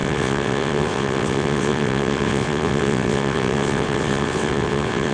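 Steady mechanical hum with a faint low drone, with a few soft, faint squelches of hands kneading raw kibbeh dough of ground beef and bulgur.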